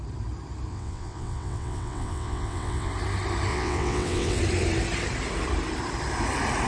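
Cars driving past on a wet road, their tyres hissing through the standing water. The hiss swells as each car comes by, loudest about halfway through and again at the end.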